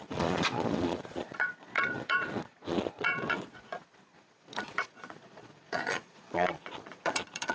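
Irregular metallic clinks and knocks, a few with a short ring, as spacers and the swing arm are fitted back onto a Honda ADV 150's rear axle by hand.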